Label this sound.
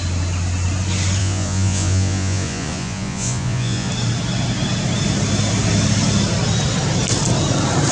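motor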